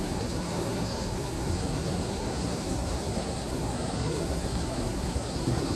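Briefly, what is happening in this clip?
Steady low rumble and hiss of a railway station platform, with an electric train standing at the platform.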